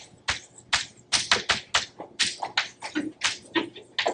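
Chalk writing on a blackboard: quick, irregular taps and short scratches, about five strokes a second.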